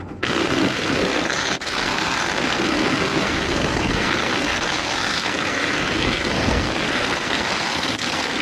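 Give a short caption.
Gouge cutting the inside of a large blue pine bowl spinning on a wood lathe.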